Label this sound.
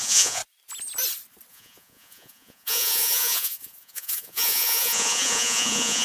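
sander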